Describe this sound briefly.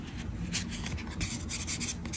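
Magic: The Gathering trading cards handled in the hands, the cards sliding and rubbing against one another in a run of short swishes and light clicks as they are flipped through, over a steady low hum.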